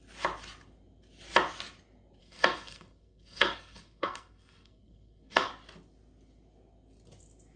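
Chef's knife rough-chopping apple wedges on a cutting board: about six sharp chops, roughly one a second, stopping about five and a half seconds in.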